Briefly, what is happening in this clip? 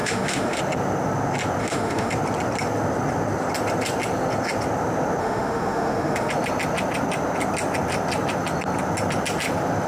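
Grey squirrel gnawing on food held in its paws: bursts of quick, crisp clicks and crunches.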